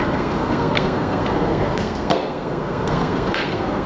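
A few light clicks and knocks of handling as a smartphone is unplugged from its charging cable, lifted out of a zippered charger case and set down on a wooden desk, over a steady background hiss.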